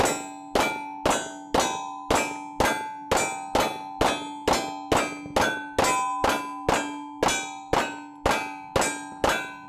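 A pistol fired in a steady string of about twenty shots, about two a second, with steel targets ringing from the hits. The ringing carries on about a second after the last shot.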